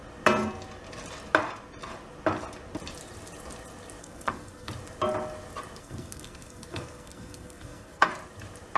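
Chopped cashew and almond pieces frying in hot ghee in a nonstick pan, a faint steady sizzle, stirred with a wooden spatula that knocks and scrapes against the pan at irregular intervals.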